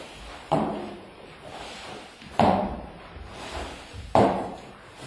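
Three sharp knocks, each a little under two seconds apart, each followed by a short ringing decay.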